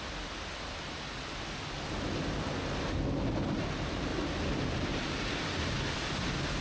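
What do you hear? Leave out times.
Rain falling steadily while thunder rumbles low.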